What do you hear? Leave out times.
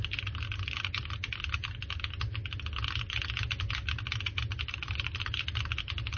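Fast typing on a custom 65% mechanical keyboard with an aluminum plate, lubed-and-filmed Banana Split linear switches and PBT keycaps: a dense, steady clatter of keystrokes.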